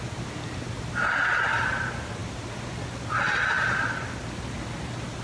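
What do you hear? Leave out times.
A woman's breathing, close to the microphone.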